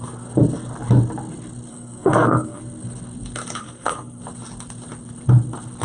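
A few light knocks and clatters of small objects being handled and set down on a tabletop, the loudest a short clatter about two seconds in.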